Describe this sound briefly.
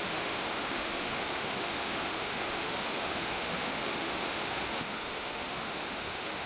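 Waterfall and the cascading stream below it: a steady rush of falling water over rocks.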